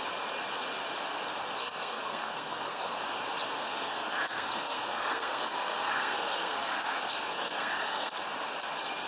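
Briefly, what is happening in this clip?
Small birds chirping faintly: many short, high chirps repeating over a steady hiss of background noise, with a few sharp clicks.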